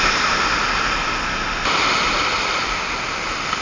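Ocean surf washing up and back over the sand at the water's edge: a steady rush of broken waves and foam that eases slightly toward the end.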